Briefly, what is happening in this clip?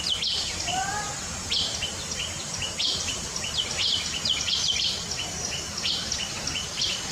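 Outdoor wildlife ambience.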